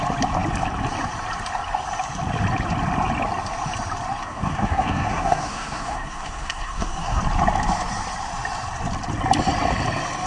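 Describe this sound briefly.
Underwater sound of scuba breathing.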